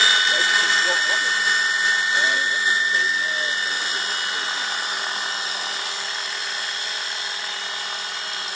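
Radio-controlled helicopter flying away: a steady high-pitched motor and rotor whine that fades gradually as it gets farther off.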